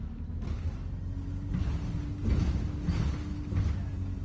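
ADL Enviro350H bus engine running under way, heard from inside the passenger cabin as a low drone. A steady whine sits over it through the middle, and several bursts of rattling from the bodywork come about two to four seconds in. The uploader calls this engine thrashing and unhealthy.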